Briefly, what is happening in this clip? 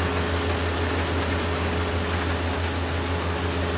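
Kubota DR472 combine harvester's 72-horsepower diesel engine running steadily, with a steady whine over the low drone.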